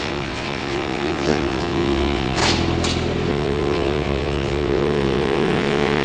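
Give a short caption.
A large vehicle's engine running steadily.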